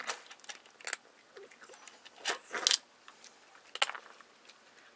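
A cat eating dry kibble from a plastic bowl: a handful of separate crunches and sharp clicks, the loudest cluster about two and a half seconds in.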